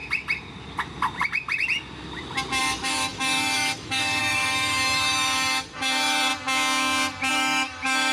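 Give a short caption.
Truck air horns of a passing lorry convoy sounding in long held blasts, several horns at once, broken by short gaps and quick blasts.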